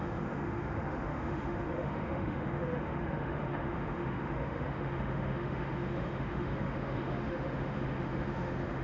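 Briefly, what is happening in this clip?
Steady jet airliner noise on an airport apron: a constant droning tone over a broad hum.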